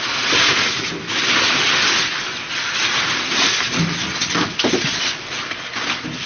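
Packing paper and cardboard rustling and crinkling as a wooden toy box is pulled free of its wrapping. A few sharp knocks come around the middle.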